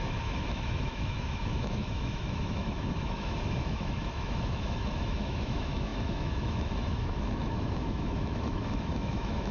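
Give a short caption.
Steady rush of wind on the microphone and tyre noise from a road bicycle rolling along, with a thin steady whine running through it.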